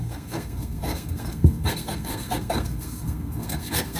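Pen writing on paper: faint, quick scratchy strokes of joined-up handwriting.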